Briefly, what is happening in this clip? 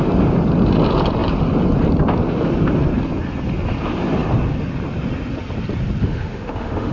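Mountain bike riding fast down a dry dirt trail: wind buffets the microphone over the tyres on loose dirt and the rattle of the bike over bumps, the noise rising and falling with speed.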